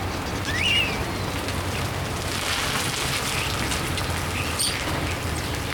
Mermaid Avenue, sound of birds.
Zoom H4n
NY, USA, 8 November 2016, ~16:00